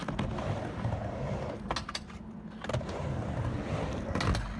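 Skateboard rolling on a wooden ramp, its wheels rumbling, with about four sharp clacks as the board's trucks and wheels strike the metal coping.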